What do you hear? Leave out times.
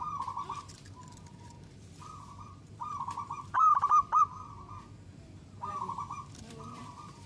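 Zebra dove singing.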